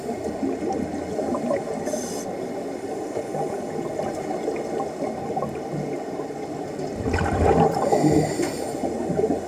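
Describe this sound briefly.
Scuba regulator breathing heard underwater.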